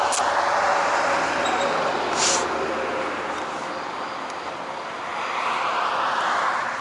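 Cars passing on a road, their tyre and engine noise swelling and fading twice, with a brief hiss about two and a half seconds in.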